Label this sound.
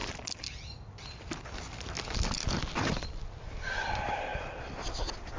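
camera falling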